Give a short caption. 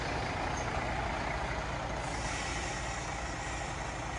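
Diesel railcars at a station platform.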